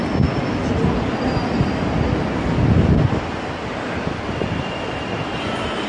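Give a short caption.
Steady room noise of a hall with an open lecture microphone.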